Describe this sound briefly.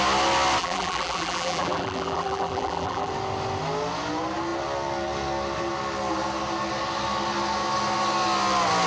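Drag-race car doing a burnout.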